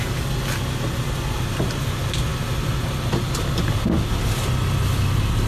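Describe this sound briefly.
A car engine idling steadily, with a few scattered clicks and scrapes over it.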